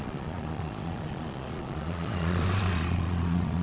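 Street traffic: a motor vehicle's engine running nearby, its low hum growing louder about halfway through, with a brief rushing hiss near the middle.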